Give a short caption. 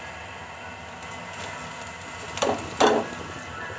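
Chopped onions sizzling steadily in a frying pan over a gas burner.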